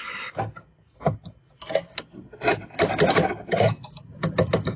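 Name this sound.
brazing torch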